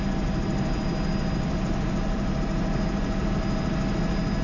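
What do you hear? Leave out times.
Helicopter in cruise flight heard from inside the cabin: steady, loud engine and rotor noise with a constant high whine over it.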